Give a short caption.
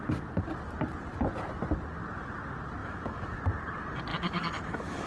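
Goat hooves knocking on upturned plastic tubs several times.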